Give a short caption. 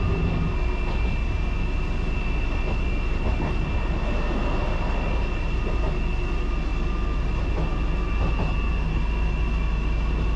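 Randen (Keifuku Electric Railroad) tram running along the Kitano Line, heard from beside the driver's cab: a steady, loud rumble of the moving car with a constant high whine over it and occasional clicks of the wheels over the rails.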